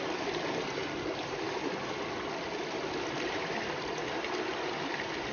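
Steady flowing creek water.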